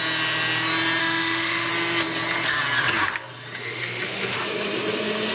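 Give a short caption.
Breville centrifugal juicer motor running under load as produce is pushed down the feed chute and shredded, a loud steady whine and grind. Its pitch sags and recovers.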